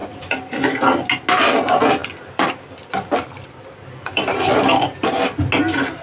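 Metal ladle stirring sambar in an aluminium pressure cooker, scraping round the pot in irregular strokes with a few sharp clinks against its metal side.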